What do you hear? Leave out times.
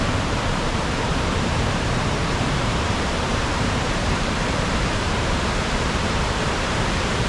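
The Rhine Falls, a large river waterfall, rushing steadily.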